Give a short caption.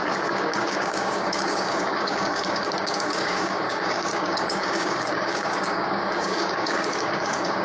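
Chicken curry with a little water simmering in a pan: steady bubbling with many small pops and crackles.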